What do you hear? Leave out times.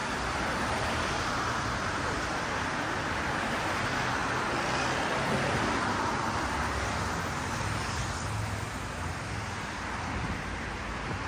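Street traffic.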